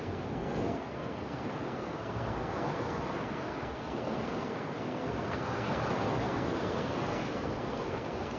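Ocean surf washing over shoreline rocks: a steady rush of breaking waves that swells about five and a half seconds in.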